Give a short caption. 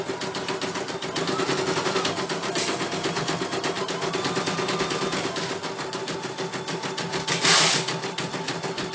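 CNY E900 computerized embroidery machine stitching a design: a fast, steady needle clatter over the hum of its motor.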